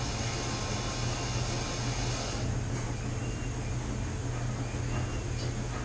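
Steady hum and whir of running household machines (washer, dryer, 3D printer, heater) with a strong low drone; a higher hiss in the mix cuts out about two and a half seconds in.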